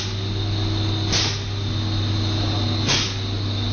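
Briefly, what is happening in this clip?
Errepi Vittoria 1600 automatic machine running.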